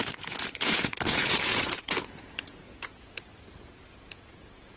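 Plastic packaging bag crinkling and rustling as a marshmallow squishy toy is pulled out of it, stopping about two seconds in; after that only a few faint ticks.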